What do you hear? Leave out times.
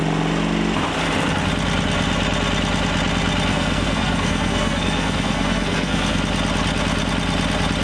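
Excelsior-Henderson Super X V-twin motorcycle engine idling steadily.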